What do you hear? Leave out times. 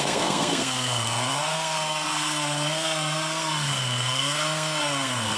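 Two two-stroke Husqvarna chainsaws on a double-ended Alaskan chainsaw mill, running at full throttle and ripping through a large log.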